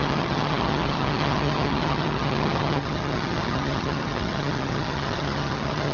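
Steady rumble and rush on the open deck of the ferry Sunflower Murasaki as it berths: the ship's engines and ventilation hum under wind and water noise. The sound drops slightly in level about three seconds in.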